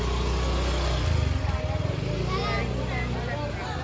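An engine running close by, a little louder about a second in, fading out shortly before the end.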